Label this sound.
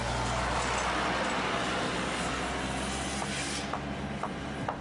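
machinery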